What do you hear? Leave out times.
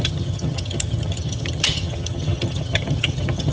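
Burning wood logs crackling steadily over a low rumble.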